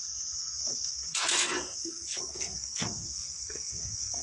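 Crickets chirring steadily in a high, even band. About one and a half seconds in there is one short, sharp clatter, louder than the insects, followed by a few faint clicks.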